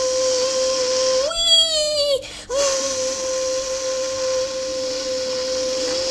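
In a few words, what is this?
child's voice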